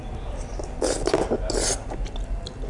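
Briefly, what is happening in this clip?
Close-miked chewing of a mouthful of soft, egg-thickened basoaci soup.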